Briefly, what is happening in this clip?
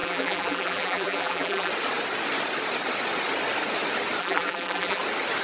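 Heavy rain pouring onto trees and leafy vegetation, a dense, steady hiss that neither swells nor breaks.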